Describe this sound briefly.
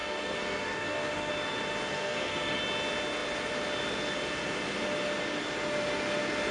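Self-propelled CSX maintenance-of-way track machine travelling along the rails, its engine running with a steady whine that grows slowly louder as it approaches.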